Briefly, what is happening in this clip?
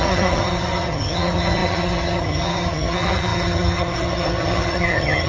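Quadcopter drone's propellers buzzing as it hovers and manoeuvres, the pitch wavering and dipping a few times as the throttle changes.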